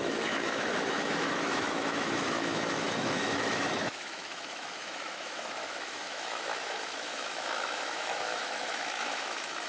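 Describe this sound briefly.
Military helicopters running: a short stretch of loud low rotor and engine rumble.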